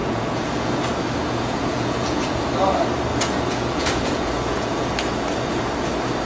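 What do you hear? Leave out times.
Gas station ambience: a steady low rumble of vehicles, with scattered clicks and knocks and indistinct voices now and then.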